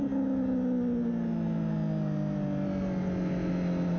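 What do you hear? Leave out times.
2012 Triumph Daytona 675R's 675cc inline-three engine at racing speed, heard from on the bike.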